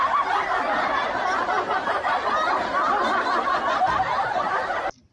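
Many people laughing together, a canned crowd-laughter effect that cuts off abruptly about five seconds in.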